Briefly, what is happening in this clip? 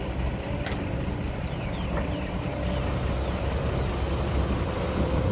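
Cat 312B hydraulic excavator's diesel engine running steadily under digging load, with a few sharp knocks from the bucket and boom.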